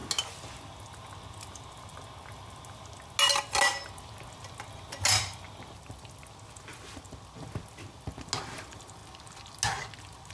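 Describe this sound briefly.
Vegetable curry in coconut milk simmering faintly in a frying pan, broken by a few sharp clinks and knocks of kitchen utensils.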